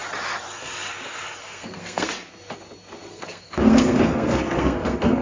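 Henry cylinder vacuum cleaner running, its wand sucking along a concrete floor. It gets louder and fuller about three and a half seconds in, then cuts off abruptly just before the end.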